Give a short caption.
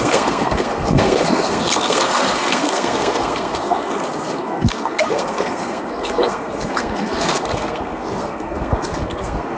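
River water lapping and gurgling against an inflatable packraft, with paddle blades dipping in and scattered small splashes and knocks.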